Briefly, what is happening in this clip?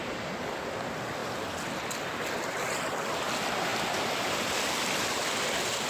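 Gulf of Mexico surf washing onto the beach.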